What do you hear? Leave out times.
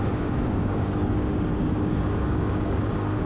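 Motorbike ridden along a road at speed: the engine runs steadily under wind and road noise.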